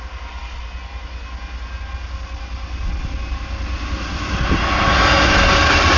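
Freightliner Class 66 diesel locomotive approaching and passing over a level crossing, its engine and wheels on the rails getting steadily louder and loudest near the end. Under it, the crossing's alarm sounds a repeating warble.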